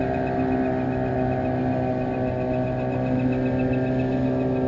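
A steady mechanical hum: several even tones held without change, with no pauses or knocks.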